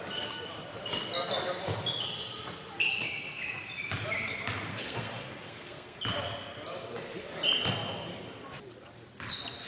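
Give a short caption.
Basketballs bouncing on a hardwood gym floor and sneakers squeaking in short, sliding chirps during play, with voices calling out in the echoing hall.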